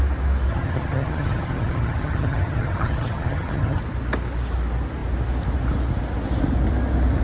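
Wind buffeting a phone's microphone while it moves along a road: a steady low rumble under a broad hiss.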